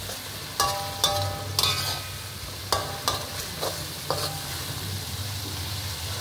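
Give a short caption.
Pounded shallot, garlic and chilli paste frying in oil in a metal wok, with a steady sizzle.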